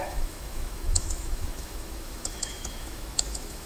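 Computer keyboard keystrokes as a short command is typed: a handful of separate sharp key clicks, scattered unevenly.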